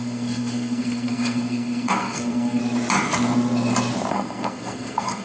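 Vintage McGraw Edison box fan's motor humming steadily, with scattered small clicks and two sharp clicks about one and a half and two and a half seconds in. The deepest part of the hum drops away about three and a half seconds in.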